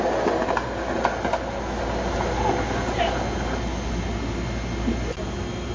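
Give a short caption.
Skateboard wheels rolling down a concrete slope under seated riders: a steady rumble with occasional sharp clacks.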